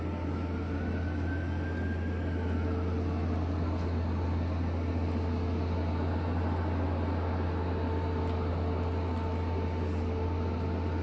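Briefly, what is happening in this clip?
A steady, loud, low mechanical hum with a couple of steady tones over street noise.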